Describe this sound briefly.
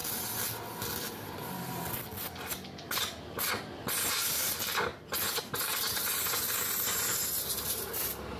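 Metal being cut open at the rear end cap of a Yamaha Mio motorcycle muffler: an uneven scraping, hissing noise full of sharp crackles.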